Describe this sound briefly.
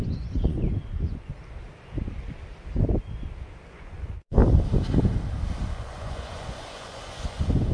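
Wind buffeting the camera microphone in uneven gusts, a low rumble that swells and fades.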